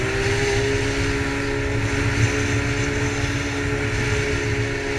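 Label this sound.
motorcycle engine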